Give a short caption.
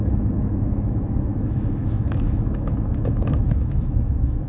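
Car driving, heard from inside the cabin: a steady low road and engine rumble, with an engine hum that comes and goes and shifts a little in pitch.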